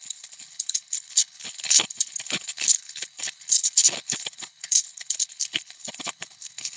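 Wood fire crackling: irregular sharp pops and clicks over a faint hiss, with one loud pop about five seconds in.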